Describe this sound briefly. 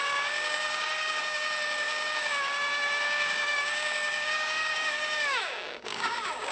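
Electric drill with a titanium bit drilling out a broken, rust-seized stainless bolt in the steel body of a 1982 Land Rover Series III. After a few light clicks.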